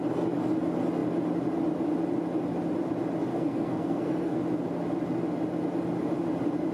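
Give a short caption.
Cabin noise of a Boeing 737-800 in flight: the steady drone of its CFM56 engines with several held whining tones over rushing air.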